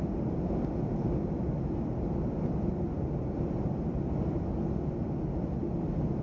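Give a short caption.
Steady cabin drone of a Boeing 737-500 in flight, the noise of its CFM56-3 turbofan engines and the rush of air over the fuselage, heard from a window seat over the wing. It holds a low, even level throughout.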